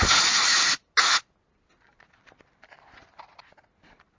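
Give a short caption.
Compressed-air blow gun blasting air through a brushcutter's clogged air filter to blow the dirt out.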